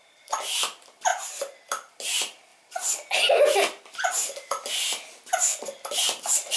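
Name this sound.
balloon pump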